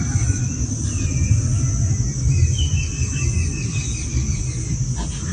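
Open-field ambience: wind rumbling on the microphone, a steady high insect drone, and a few short bird calls.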